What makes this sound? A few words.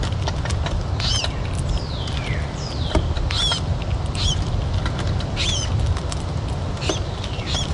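animal call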